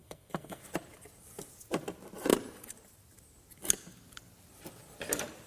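Double-sided sticky tape being pulled off its roll and handled, giving scattered short crackles and clicks, the sharpest about two and a half and four seconds in.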